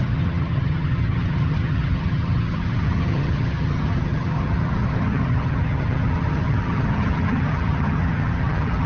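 Steady low rumble of outdoor background noise with a light hiss over it, with no distinct event standing out.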